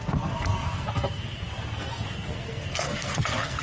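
Young macaques splashing and scrambling through shallow muddy water, a series of sudden splashes, the loudest about three seconds in, over a steady low rumble.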